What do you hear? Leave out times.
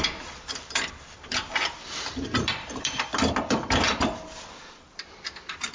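Irregular metal clicks and clanks of pins and hitch hardware being handled and worked into place by hand.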